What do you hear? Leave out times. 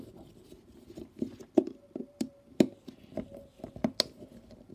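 A hand screwdriver turning screws in a speaker's black plastic panel: runs of fine ticks as the screws turn, broken by sharp clicks and knocks as the screwdriver and part are handled on a wooden desk.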